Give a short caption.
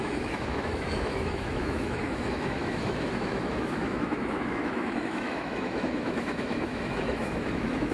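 Double-stack intermodal container train rolling past: a steady rumble and clatter of steel wheels on the rails. A brief horn-like blast.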